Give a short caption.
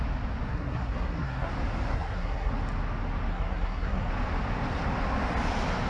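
Honda CBR sportbike engine running at a steady, even pitch, heard from a camera mounted on the bike, with a rushing noise that swells a few times.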